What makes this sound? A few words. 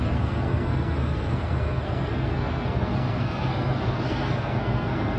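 freight train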